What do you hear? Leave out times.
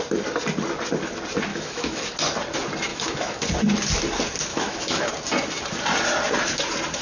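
A Weimaraner licking yogurt out of a plastic tub: quick, irregular wet laps and smacks.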